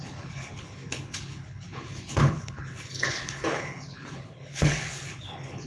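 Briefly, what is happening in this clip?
Three sharp, dull thumps.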